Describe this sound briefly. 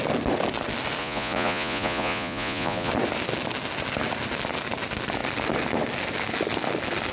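New Year's Eve fireworks going off all around: rockets and firecrackers making a dense, continuous crackle of bangs and pops with no let-up.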